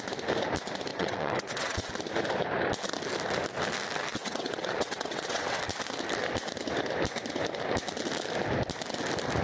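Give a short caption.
Keller Monsterbombette, a 50-shot 20 mm consumer fireworks battery, firing shot after shot in quick succession. Its breaking bouquets burst with crackling and coloured stars.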